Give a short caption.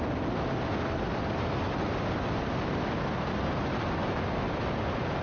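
Harley-Davidson motorcycle cruising at steady road speed: the engine's low, even running sound mixed with a constant rush of wind on the microphone.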